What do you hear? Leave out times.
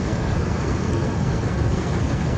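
Car engine and road noise heard inside the cabin, a steady, even rumble.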